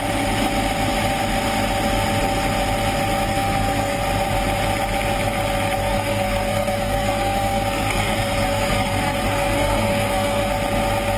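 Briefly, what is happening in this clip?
Helicopter in steady flight: a constant engine and rotor drone with two unchanging whining tones over rushing air, picked up by a camera mounted outside the fuselage.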